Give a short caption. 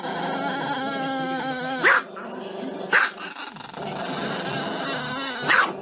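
Small black-and-tan Chihuahua-type dog howling with its head raised.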